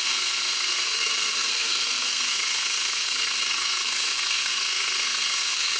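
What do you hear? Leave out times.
Manual metal lathe turning a steel workpiece under automatic feed: a steady, high-pitched cutting and running noise with a few fixed tones in it, unchanging throughout.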